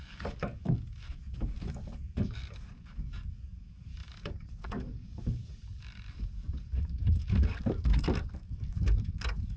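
Irregular knocks and thumps on a bass boat's deck as a small spotted bass is reeled in on a baitcasting rod and lifted aboard, with a few short hissing bursts in the middle and the heaviest thumps about three-quarters of the way through.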